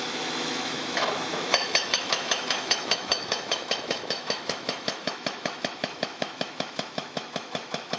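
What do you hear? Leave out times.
Excavator diesel engines running, with scattered crashes.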